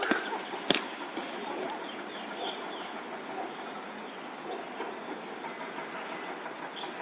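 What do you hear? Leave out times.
A faint, steady, high-pitched insect trill, like a cricket, over quiet background noise.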